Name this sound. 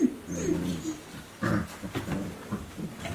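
puppy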